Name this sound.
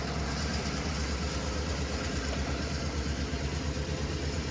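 locomotive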